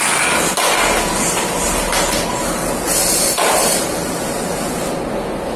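1 kg sumo robot in a test bout, with a loud hiss from its drive in short bursts and sharp knocks and clatter as it shoves a block-shaped dummy opponent. It is then handled and set back down on the ring with a smaller knock near the end.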